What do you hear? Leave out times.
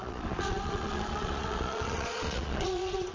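Ferrari 360 Modena's mid-mounted V8 accelerating hard in a road tunnel, echoing off the walls.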